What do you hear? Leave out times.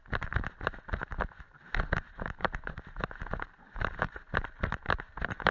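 Trail-running footsteps on a fast downhill: a quick, irregular run of thuds and scuffs of running shoes striking a dry, stony dirt path, heard from a chest-harness camera.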